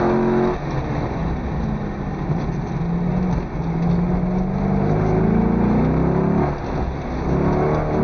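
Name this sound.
car engine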